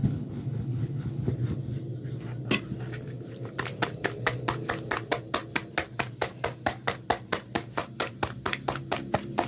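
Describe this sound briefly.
Hands pressing and rubbing a flat round of paratha dough on a plastic sheet, with scattered light taps.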